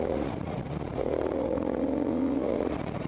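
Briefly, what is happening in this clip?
Dirt bike engine heard from a helmet-mounted camera while riding, its pitch climbing and dropping again many times as the throttle is worked on and off.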